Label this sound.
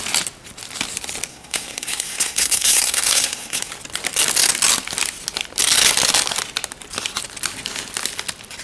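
paper bag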